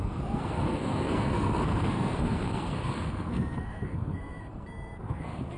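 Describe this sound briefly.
Wind buffeting the microphone of a camera flying under a paraglider.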